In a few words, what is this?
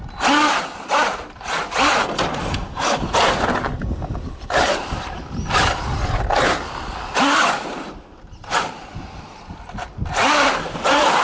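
RC truck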